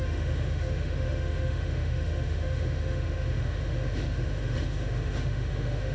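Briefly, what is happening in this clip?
Stationary edge belt sander running with a steady low hum.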